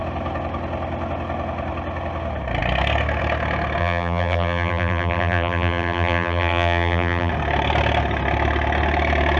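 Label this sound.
tractor engine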